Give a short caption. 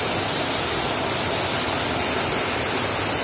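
Heavy rain pouring steadily onto trees and foliage, an even, unbroken hiss.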